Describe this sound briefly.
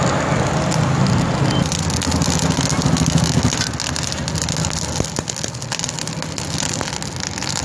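Blacksmith's forge fire crackling over a steady low hum, with scattered, irregular sharp clicks and knocks.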